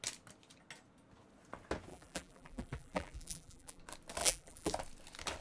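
Clear plastic wrapper of a trading-card pack crinkling and tearing as it is peeled open by hand, with scattered sharp clicks. Faint handling at first, much louder and denser from about halfway in.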